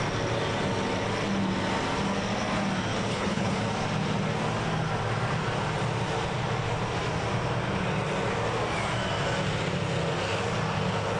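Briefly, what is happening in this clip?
John Deere 6950 self-propelled forage harvester working under load as it chops grass for silage: a steady, heavy engine drone with a faint high whine over it, mixed with the tractor running alongside.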